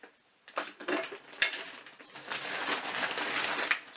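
Rustling and crinkling of a woven plastic shopping bag being rummaged through, building up over the last second and a half, with a single sharp knock about one and a half seconds in.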